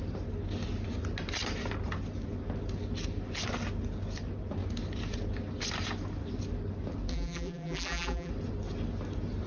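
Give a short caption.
Euro banknotes being slid one at a time off a stack and laid down on a wooden table.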